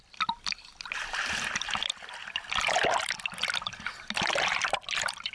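Pool water splashing and sloshing against a GoPro camera held at the surface, dipping in and out of the water, with several sharp splashes.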